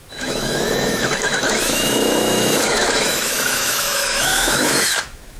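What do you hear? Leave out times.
Cordless drill boring a pilot hole into a wooden stair tread.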